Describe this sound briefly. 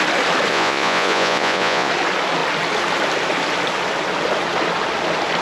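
River water rushing steadily, an even continuous wash.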